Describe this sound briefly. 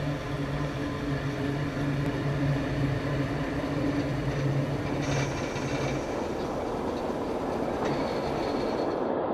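Vintage electric streetcar approaching on its track.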